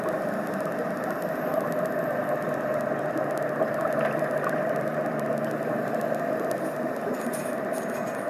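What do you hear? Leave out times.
Steady muffled underwater drone as picked up through an action camera's waterproof housing.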